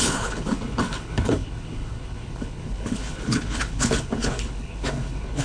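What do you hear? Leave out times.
A cardboard case of trading-card boxes being opened and handled: irregular knocks and thuds with rustling and scraping of cardboard.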